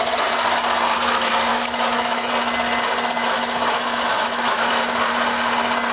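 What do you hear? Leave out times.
Vintage Deluxe Reading Battlewagon B-400 toy battleship's battery-powered mechanism running.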